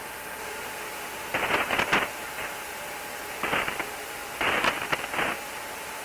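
Shortwave band noise from a software-defined radio receiver tuned to 3.895 MHz in the 75-metre amateur band between transmissions. It is a steady hiss, strongest below about 3 kHz where the sideband filter cuts it off, with three short bursts of noise about one and a half, three and a half and four and a half seconds in.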